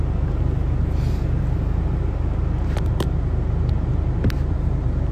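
Steady low rumble of a van's cabin, engine and road noise with no voices, with a few short sharp clicks, a couple of seconds apart, from the phone being handled.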